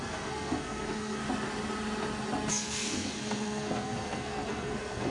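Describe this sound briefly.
Rack step-beam roll forming line running.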